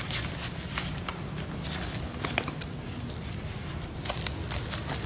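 Plastic cervical collar crinkling and rasping as it is slid under a mannequin's neck and its strap is fastened, in irregular bursts of crackles and scrapes.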